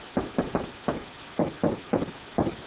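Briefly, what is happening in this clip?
A pen stylus tapping and stroking on a tablet screen as a word is handwritten.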